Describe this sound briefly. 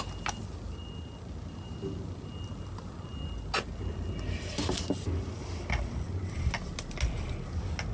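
Rubber brayer rolling white acrylic paint across a gelli plate: a string of irregular sharp clicks and taps as the roller is run back and forth over the plate and lifted.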